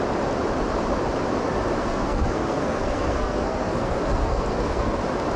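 Steady rush of a high-running river, with wind buffeting the microphone in low, uneven rumbles.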